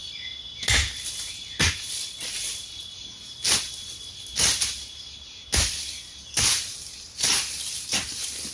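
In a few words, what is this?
hoe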